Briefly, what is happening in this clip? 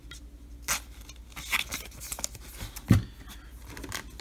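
Foil wrapper of a trading card pack torn open.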